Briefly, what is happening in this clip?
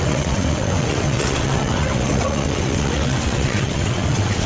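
Steady low outdoor rumble with faint distant voices underneath.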